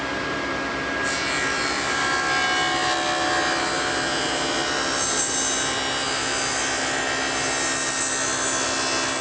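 SawStop table saw with a stacked dado set, starting up and plowing a shallow first pass of a wide groove down the middle of a walnut board. The motor comes on at once, the cutting begins about a second in, and it stops shortly before the end.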